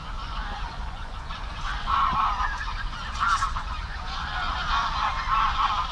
07:00 Berlin, Buch, Moorlinse - pond, wetland ambience